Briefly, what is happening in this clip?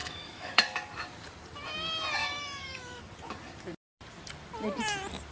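Domestic cat meowing.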